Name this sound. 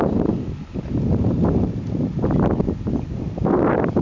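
wind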